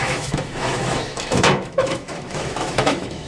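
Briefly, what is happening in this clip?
Sylvania microwave oven's sheet-metal outer cover being slid back and pulled off its chassis: scraping and rattling metal, with a few knocks.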